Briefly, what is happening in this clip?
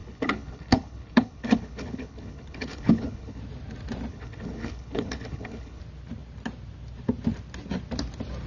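A screwdriver prying and scraping at a car's rear wheel-well liner and its fasteners, heard as scattered sharp clicks, scrapes and knocks.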